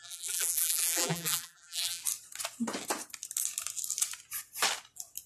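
Cardboard box of jelly beans being picked at and torn open by hand: irregular scratching, tearing and crinkling of the packaging, loudest about a half to one seconds in.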